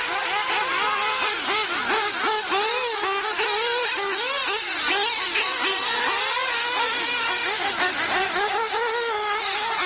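Several radio-controlled racing cars running together, their small high-pitched engines rising and falling in pitch as they accelerate and slow through the corners.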